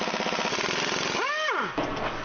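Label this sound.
air ratchet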